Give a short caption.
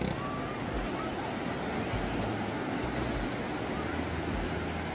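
Sea surf washing in over the shore, a steady rush, with a low rumble of wind on the microphone.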